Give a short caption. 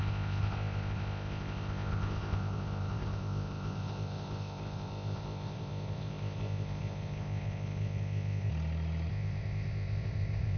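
Massey Ferguson 245 tractor engine running at a steady speed while it drives a rear rotary tiller through the garden soil.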